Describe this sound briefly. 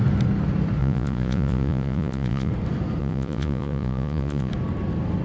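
Road traffic: a steady low engine rumble.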